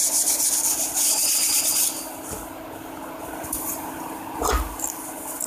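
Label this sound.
crystal handling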